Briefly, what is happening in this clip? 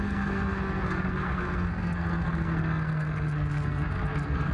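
Legend race car's engine, recorded on board.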